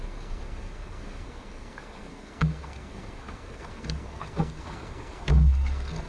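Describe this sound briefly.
Canoe on a flowing river: water moving against the hull with scattered small knocks and low rumble.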